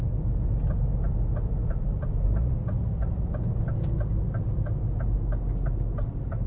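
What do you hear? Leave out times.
Scania P410 truck's diesel engine running with road rumble, heard from inside the cab while driving.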